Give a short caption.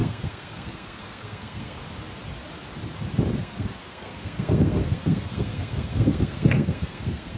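Wind buffeting the camera microphone in uneven low gusts that come and go.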